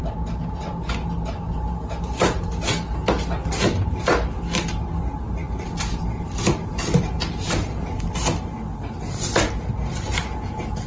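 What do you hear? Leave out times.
Kitchen knife dicing red onion on a plastic cutting board.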